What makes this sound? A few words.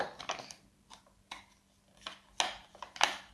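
plastic pouch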